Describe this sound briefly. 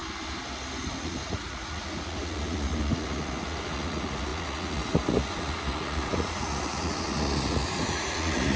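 Chiltern Railways Class 168 diesel multiple unit pulling out and passing, its diesel engines running steadily under power.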